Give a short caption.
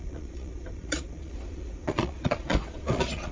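Stainless steel ladle clinking and scraping against a steel pot and a large glass jar as radish pickle is spooned into the jar. The clinks are irregular.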